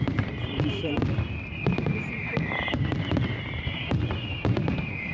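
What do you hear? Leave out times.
Fireworks display: many shells bursting in quick, dense succession.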